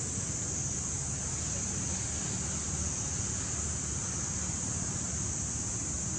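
Steady outdoor background noise: a constant high-pitched hiss over a low rumble, with no distinct sounds standing out.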